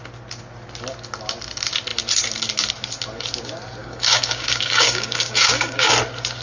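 A trading-card pack's wrapper crinkling as it is handled, then torn open in several quick, sharp rips about four and a half to six seconds in.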